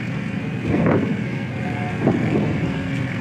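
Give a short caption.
Steady low drone of heavy machinery from a cargo ship and port container cranes.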